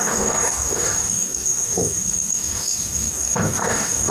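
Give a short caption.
Hands crushing and crumbling re-formed gym chalk balls into loose powder, in irregular soft crunching, rubbing bursts.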